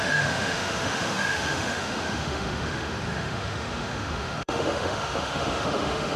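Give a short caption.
Jet aircraft engine noise: a loud, steady roar with a high whine running through it, broken by several abrupt cuts.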